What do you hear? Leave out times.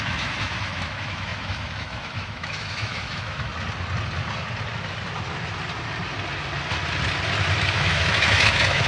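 Motorised Lego toy trains running along the track.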